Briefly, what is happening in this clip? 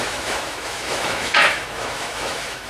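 Scattered knocks, clunks and rustles of things being handled and set down in a small room, like a drawer or door closing.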